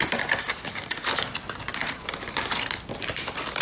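Clear plastic cash envelope and banknotes crinkling and rustling as they are handled and pulled from a ring binder: an irregular run of small, sharp crackles.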